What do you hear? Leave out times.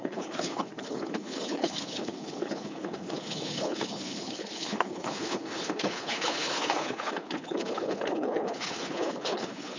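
Summer toboggan sled running fast down a trough-type track: a steady rumbling scrape of the sled in the channel, with frequent short clicks and knocks.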